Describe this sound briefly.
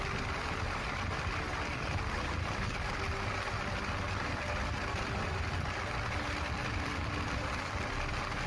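Motorcycle engine running steadily at cruising speed, under a constant rush of wind and road noise with no sudden changes.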